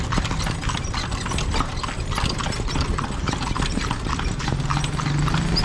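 Horse's hooves clip-clopping on the street as it pulls a kalesa, a horse-drawn carriage, with a steady low rumble from the carriage rolling along.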